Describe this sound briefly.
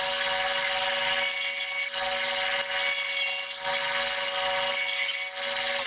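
Table saw running steadily, its blade ripping thin hardwood strips for inlay: a steady motor hum under the noise of the cut.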